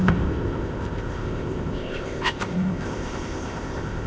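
Mercedes-Benz Citaro G C2 articulated bus idling at a standstill: a steady low engine hum.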